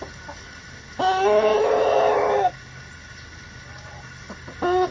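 Chicken calling: one long, loud call starting about a second in, then two short calls in quick succession near the end.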